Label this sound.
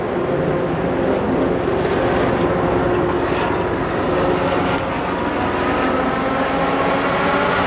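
race car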